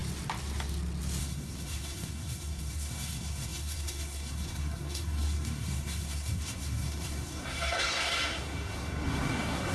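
Wet, squishy brushing and dabbing as a tint brush works thick black dye paste into curly goat hair, over a steady low hum. About seven and a half seconds in, a short high-pitched tone sounds briefly.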